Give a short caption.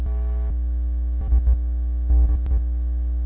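Loud, deep electrical mains hum with a steady buzz of overtones, broken by crackles of static and a few louder surges.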